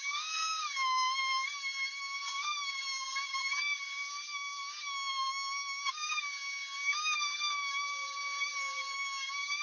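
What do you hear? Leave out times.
Dual-action sander running with a steady high whine as it sands bare aluminium, the pitch wavering slightly as it is worked over the panel.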